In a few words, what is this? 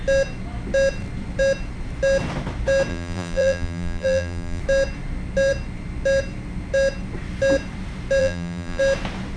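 alarm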